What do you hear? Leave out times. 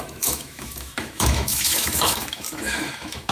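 Clicks and knocks of plastic drain hoses and clamps being handled at a washing machine's drain pump.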